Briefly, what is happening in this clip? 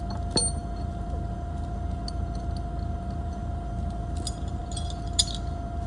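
Propane Yale forklift idling with a steady hum and a steady whine, while loose metal jangles and clinks as the fence post is rigged to the forks.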